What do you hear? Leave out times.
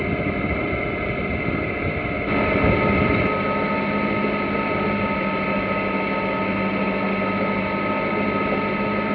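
Sailboat's inboard diesel engine running with a steady drone while the boat motors with its sails down.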